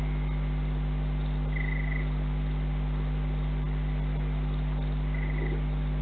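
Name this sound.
electrical hum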